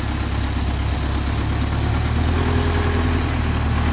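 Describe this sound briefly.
A machine engine running steadily.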